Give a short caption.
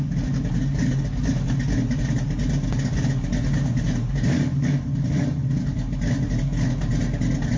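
A 1968 Chevrolet Camaro SS's 383-stroker small-block V8 running steadily, heard close at its exhaust tips.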